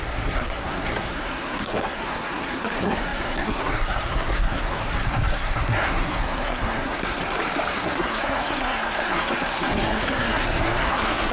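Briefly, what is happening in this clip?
Shallow creek running over rocks as a steady rush, with scattered footsteps on the stony trail beside it.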